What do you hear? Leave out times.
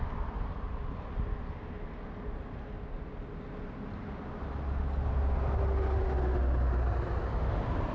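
Ride noise from a bicycle-mounted action camera: wind rumbling on the microphone over the hiss of tyres rolling on an asphalt cycle path.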